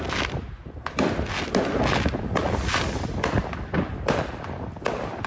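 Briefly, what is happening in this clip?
Aerial fireworks and rockets bursting overhead.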